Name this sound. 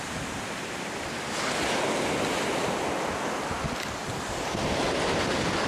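ocean waves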